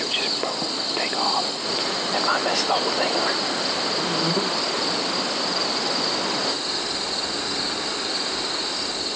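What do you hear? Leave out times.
Insects chirping steadily in a continuous high trill.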